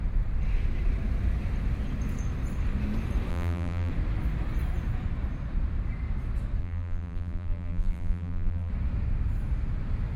榮星公園, Taipei - Entrance to the park
Entrance to the park, Traffic Sound, the sound of the Kids playing game, Being compiled and ready to break the market, Binaural recordings, Zoom H4n+ Soundman OKM II
Taipei City, Taiwan